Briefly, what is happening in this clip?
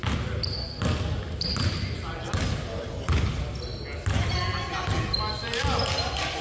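Basketball game in an echoing gym: the ball bouncing on the hardwood court and players' feet moving, with players calling out to each other.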